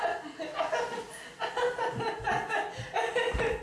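A man laughing, short chuckles one after another.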